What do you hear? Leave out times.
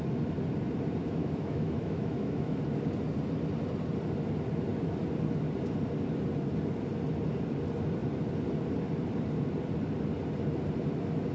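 Steady cabin roar inside an Airbus A319-100 in flight, the engine and airflow noise heard from a window seat over the wing.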